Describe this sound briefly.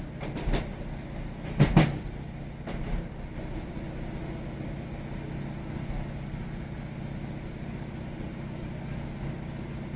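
A Class 156 Sprinter diesel multiple unit running along the line, heard from inside the carriage: the steady drone of its underfloor Cummins diesel engine.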